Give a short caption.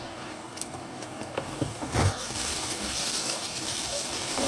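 A few small clicks.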